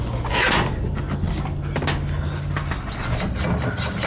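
Rubbing and scraping of hands and metal hardware at a garage door's cable drum as the steel lift cable is handled, with a sharp knock about a second in and scattered small clicks.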